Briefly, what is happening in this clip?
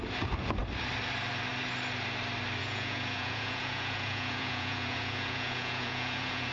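Rear-load garbage truck (1997 Crane Carrier LET with Wayne Royal GT packer body) working a packing cycle.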